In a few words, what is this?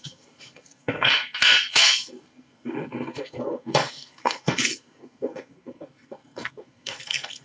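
card packaging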